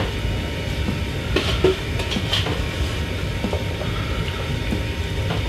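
Soft taps and light clicks as a gloved hand spreads chopped seasoning vegetables over salmon fillets in a baking tray, with a few louder clicks about one and a half seconds in.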